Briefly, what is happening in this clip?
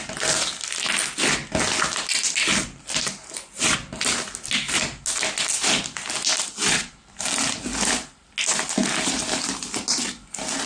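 Hands squeezing and kneading crunchy fluffy slime mixed with cut pieces of plastic piping bag, giving dense, irregular crinkly crackles and pops.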